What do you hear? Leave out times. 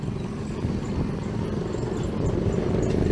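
Street traffic rumble.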